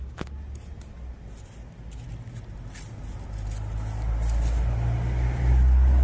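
A motor vehicle passing: a low engine rumble builds from about three and a half seconds in, is loudest near the end, then eases off. A single sharp click comes about half a second in.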